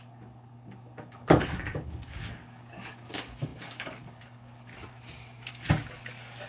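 A door shutting and opening: two sharp knocks about four seconds apart, with smaller clicks and rattles between, over a steady low hum.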